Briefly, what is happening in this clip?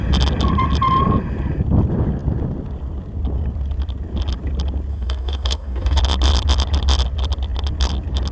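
Bicycle tyres rolling and crunching over a gravel and dirt track, with the bike rattling over the bumps and a constant low rumble underneath.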